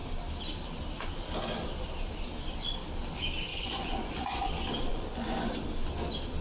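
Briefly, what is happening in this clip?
Pet budgerigars in their cage: faint scattered chirps and light clicks of feet and beaks on bars and perches.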